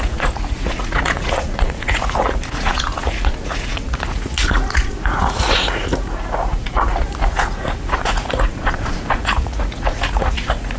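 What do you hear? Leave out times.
Close-miked chewing and mouth sounds of a person eating curry-soaked rice and chicken by hand: a steady run of wet smacks and small clicks, with a few louder bites.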